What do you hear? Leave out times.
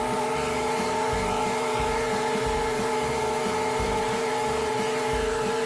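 Commercial mower's engine running steadily at full throttle with the cutting blades engaged, mowing grass, with a constant high whine above the engine note.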